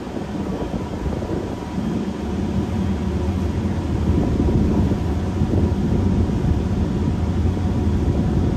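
Passenger ferry underway: the engines run with a steady low drone under a continuous rush of wind and water.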